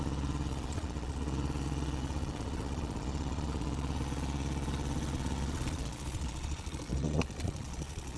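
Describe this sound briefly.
Quad bike (ATV) engine running steadily at low revs.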